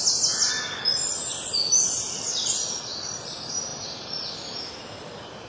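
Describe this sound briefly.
Small songbirds singing.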